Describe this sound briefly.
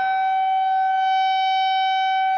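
Federal Signal 2001-130 rotating outdoor warning siren sounding a steady single-pitch alert tone. Its loudness swells and dips as the horn turns toward and away.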